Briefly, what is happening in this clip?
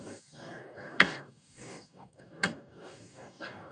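A Luban No 4 smoothing-plane iron being stropped flat on its back along a green-charged strop, to finish the freshly sharpened edge. The strokes make a soft rubbing sound.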